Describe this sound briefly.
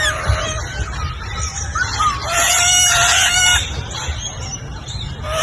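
Rainbow lorikeets calling.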